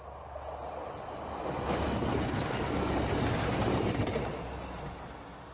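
Diesel multiple unit passing at speed close by. The rumble and rattle of its engine and wheels on the rails build up, are loudest from about one and a half to four seconds in as the cars go past, then fade as it runs away.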